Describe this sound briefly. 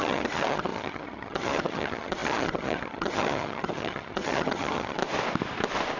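Weco Dynasty 147-shot compound fireworks cake firing.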